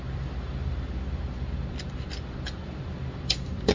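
A few sharp clicks from a Glock pistol and its magazine being handled, the loudest two near the end, over a steady low hum.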